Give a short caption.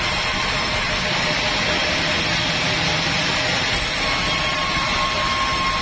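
Sawmill saw running with a steady whine while a long wooden board is fed through it and ripped. The cutting hiss swells and eases as the board moves through the blade.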